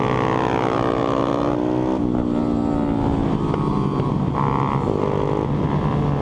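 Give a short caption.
A 140 cc pit bike's single-cylinder four-stroke engine, heard from on board, revving up hard and dropping away again and again as the rider accelerates, shifts up and backs off for corners.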